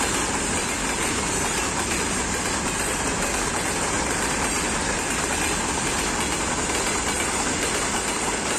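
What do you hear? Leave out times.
Freight train wagons rolling past close by at speed, a loud steady rolling noise of wheels on rails.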